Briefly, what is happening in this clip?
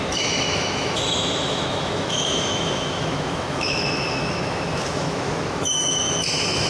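Badminton doubles rally: many short, high shoe squeaks as players' soles grip and slide on the court surface, with sharp racket strikes on the shuttlecock.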